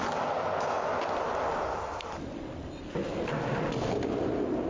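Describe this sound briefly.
Skateboard wheels rolling on a concrete floor, a steady rumbling noise that changes abruptly several times, with a few sharp clacks of the board.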